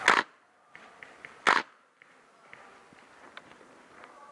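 Airsoft gun firing two single sharp shots about a second and a half apart, close to the microphone.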